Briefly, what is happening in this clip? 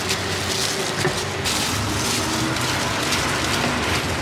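A hand peeler scraping the skin off a carrot in repeated short strokes, crackling over a steady background hiss.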